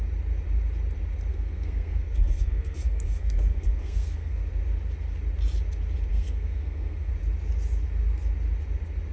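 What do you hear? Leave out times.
A steady low rumble, with a few faint rustles and small taps of paper scraps being handled and pressed together on a desk.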